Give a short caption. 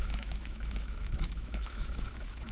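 Mountain bike ridden over a rough dirt track, heard from a camera mounted on the rider: a steady low rumble of wind and ride vibration on the microphone, with frequent rattling clicks from the bumpy ground.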